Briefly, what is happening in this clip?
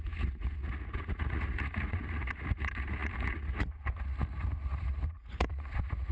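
Wakeboard planing fast across lake water, heard from a camera mounted on the board: a steady rushing hiss of water and spray over a heavy low wind rumble on the camera housing, dropping out briefly several times.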